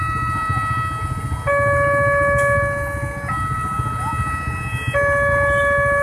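Railway level-crossing warning siren sounding a two-tone alarm, alternating between a higher and a lower note held about 1.8 seconds each, with the low rumble of idling traffic underneath.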